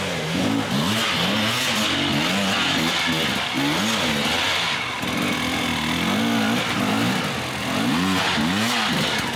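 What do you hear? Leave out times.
Dirt bike engines revving hard in repeated bursts, the pitch rising and falling over and over as the bikes are worked up a steep, rough slope.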